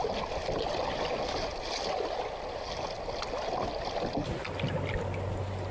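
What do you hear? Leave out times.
Water splashing and lapping around a plastic kayak as it is paddled, with many short splashes and drips from the strokes.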